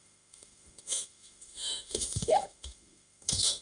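A few short rustling, crinkling handling sounds, spaced apart, with a brief spoken 'yeah' in the middle.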